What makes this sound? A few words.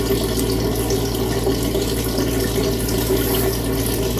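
background noise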